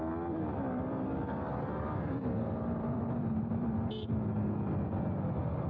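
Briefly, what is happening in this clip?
Sport motorcycle engine heard from the rider's seat, under steady wind rush.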